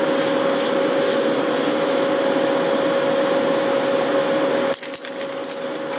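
Aerosol spray paint can hissing steadily as a coat of paint is sprayed onto a plastic model truck body, over a steady hum. The spraying stops about four and a half seconds in, leaving the quieter hum.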